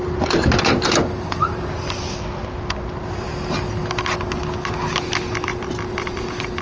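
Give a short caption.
Car door on a 1955 Chevrolet Nomad station wagon being opened, with the clicks and knocks of someone handling it and climbing into the cabin.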